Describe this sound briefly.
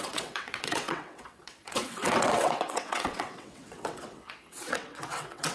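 Kitchen scissors snipping through a plastic cook-in bag, with irregular clicks of the blades and crinkling of the plastic as the bag is cut open.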